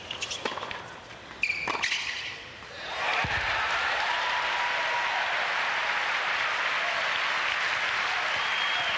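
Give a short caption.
Tennis ball being struck by rackets and bouncing on a hard court.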